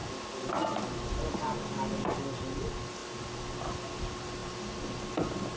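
Knife cutting raw potatoes on a cutting board: three sharp knocks of the blade striking the board, about half a second in, the loudest about two seconds in, and near the end, over a steady hum.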